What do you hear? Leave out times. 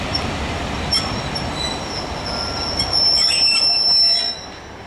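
LMS Class 5MT 'Black 5' 4-6-0 steam locomotive rolling slowly with a few short high squeals from its wheels or brakes.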